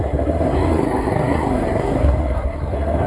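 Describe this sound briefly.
Motorcycle engine running at low speed as the bike rolls over a dirt slope.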